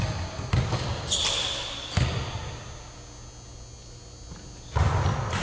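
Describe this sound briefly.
Volleyball being struck by players' hands and forearms: a string of sharp slaps, echoing in a large gymnasium.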